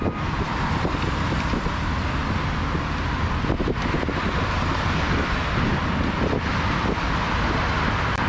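Wind rumbling on the microphone of a moving bicycle, over steady road traffic noise.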